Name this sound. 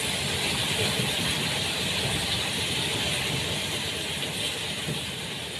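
stone crusher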